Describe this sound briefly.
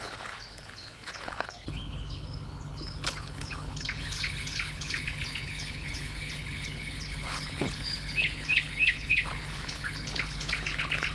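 Songbirds chirping and calling at dawn.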